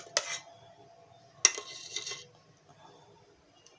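Metal ladle knocking and scraping against an enamel pot while scooping thick milk pudding: two quick clinks at the start, then a sharper knock with a short scrape about one and a half seconds in.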